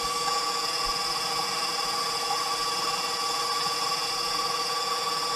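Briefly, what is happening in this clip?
Electric stand mixer running steadily with a whine as it beats a cream cheese mixture.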